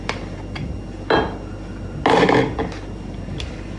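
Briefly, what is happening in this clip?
A utensil knocking and scraping against a plastic tub and a glass bowl as a soft white solid is scooped into the bowl. Light scattered clicks, with two louder knocks.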